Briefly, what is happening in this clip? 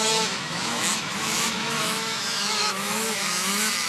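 Small youth ATV engines revving and backing off as they race around a motocross track, their pitch rising and falling over and over, with more than one machine heard at once.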